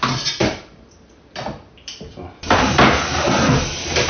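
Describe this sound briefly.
Kitchen tap running into a stainless-steel sink while a wooden cutting board is rinsed and scrubbed, with repeated clatters and knocks of the board and dishes against the sink.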